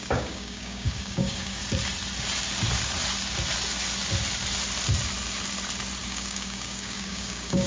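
Sliced onions and bell peppers sizzling in a nonstick skillet with a steady hiss, stirred with a silicone spatula that taps against the pan several times; the loudest tap comes near the end.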